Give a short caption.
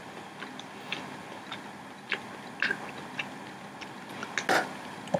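A person chewing a mouthful of boba tapioca pearls, with soft wet mouth clicks and smacks.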